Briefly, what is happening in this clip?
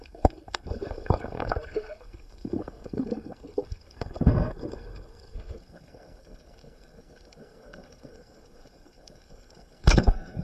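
Water splashing and gurgling around an action camera in its waterproof housing, at and just under the sea surface, with scattered sharp knocks and clicks.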